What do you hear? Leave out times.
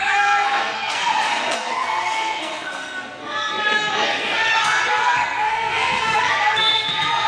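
Volleyball being played in a gymnasium: several thuds of the ball being struck and hitting the floor, over continuous chatter and calls from players and spectators.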